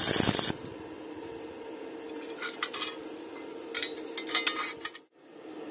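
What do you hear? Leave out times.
Stick (SMAW) arc welding with a flux-coated electrode on steel pipe and square tube.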